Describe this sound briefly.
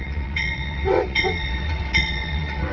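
A commuter train rolls close past with a loud rumble of wheels and cars.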